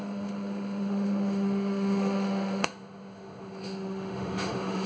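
A steady mechanical hum with a low drone, broken by a single sharp click about two and a half seconds in.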